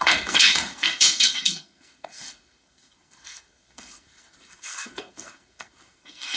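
A person thrown down onto interlocking foam floor mats in a martial arts takedown: a burst of thuds and scuffling, loudest in two hits about half a second in, followed by quieter scuffs of feet and bodies on the mats.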